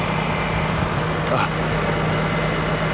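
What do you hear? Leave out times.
Tow truck's engine running at a steady drone while its winch cables pull a tipped-over utility trailer back up onto its wheels.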